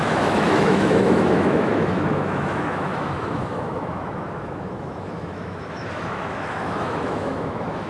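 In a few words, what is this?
traffic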